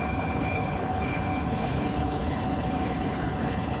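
Siemens Inspiro metro train running, heard from inside the carriage: a steady rumble with a steady whine, and a higher tone that comes and goes.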